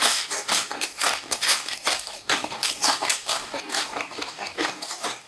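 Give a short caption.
Close-up crunching and chewing of crispy Korean fried chicken: the crust crackles in dense bursts as it is bitten and chewed.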